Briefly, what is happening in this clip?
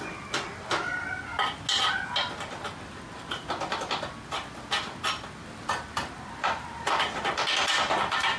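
Metal clinks, knocks and rattles of steel frame parts and bolts being handled as a crossbeam is fitted to a steel hydraulic press frame.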